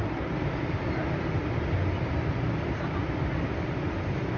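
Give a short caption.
Steady rush of water going over Horseshoe Falls, a constant noise, heaviest in the low end.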